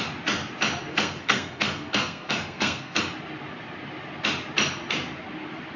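A hammer striking in a steady rhythm, about three blows a second, eleven in a row, then a short pause and three more blows.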